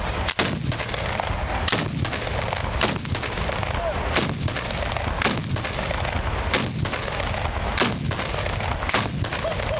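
A ground-level fireworks battery of firecrackers and bombs going off in a dense, continuous crackle, with a louder bang about once a second.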